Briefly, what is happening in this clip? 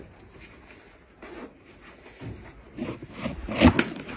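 Footsteps and handling noise of someone moving through a building.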